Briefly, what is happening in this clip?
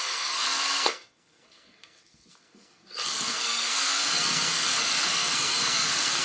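Cordless drill spinning a brass plane adjuster wheel in its chuck while it is buffed with a cloth, run in repeated trigger pulls.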